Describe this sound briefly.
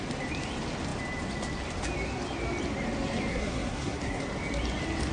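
Mouflon hooves clicking and tapping on concrete steps as the animals walk about, scattered irregular clicks.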